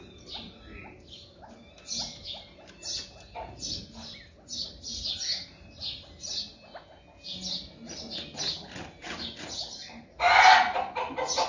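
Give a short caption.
Chukar partridge chicks peeping.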